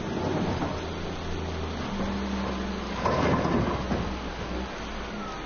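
Aircraft cabin noise: a steady low engine drone under a constant rushing of air, with a brief louder surge about three seconds in.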